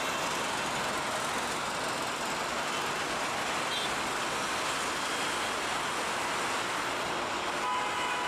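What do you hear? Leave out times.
Loud, steady jet engine noise of an Air India Airbus A321 climbing out at takeoff thrust, with a few faint brief tones above it.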